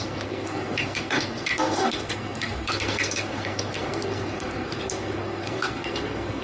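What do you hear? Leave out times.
Banana appams deep-frying in hot sunflower oil in an aluminium kadai: a steady sizzle with frequent sharp pops and crackles, and a few clicks of a metal slotted spoon against the pan as they are turned.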